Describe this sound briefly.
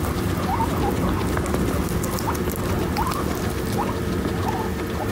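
Guinea pigs chewing leafy greens (kale), a faint irregular crunching and nibbling.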